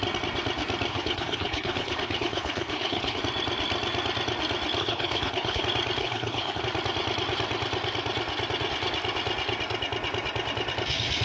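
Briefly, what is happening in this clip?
Small engine of a Howard garden tractor running steadily with a fast, even beat.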